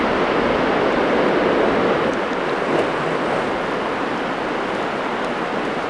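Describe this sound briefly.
Ice calving off a tidewater glacier face and collapsing into the sea: a steady rushing noise like heavy surf.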